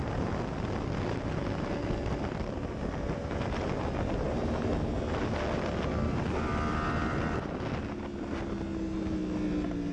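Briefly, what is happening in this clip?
Wind rushing over the microphone of a 2015 Yamaha YZF-R1 at speed, with its inline-four engine underneath.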